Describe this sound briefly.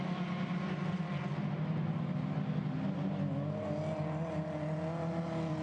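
Limited super buggy's engine racing, its pitch rising and falling with the throttle, heard from trackside.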